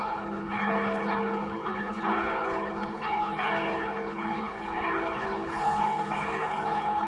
Lucca, Province of Lucca, Italy - Soundwalk
15 May 2016, ~11:00